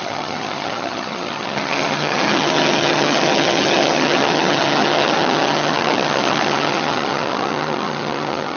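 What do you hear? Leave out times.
Ocean surf.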